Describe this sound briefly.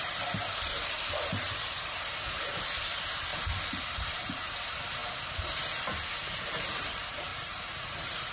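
Food sizzling as it fries in a pan, with stirring.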